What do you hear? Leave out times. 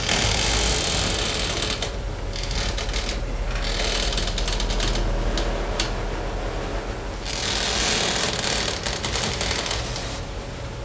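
Tactile transducers on the legs driven with a 40 Hz tone: a steady low hum with a buzzing mechanical rattle that comes and goes.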